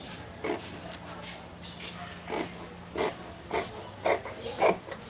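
Scissors cutting fabric in a series of short, irregular snips, the last few louder, over a low steady hum.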